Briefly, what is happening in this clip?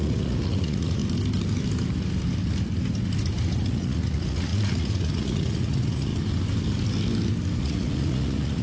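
Motorcycle engines running at low speed, heard from a bike riding in a slow group. The engine pitch rises and eases off a few times with the throttle.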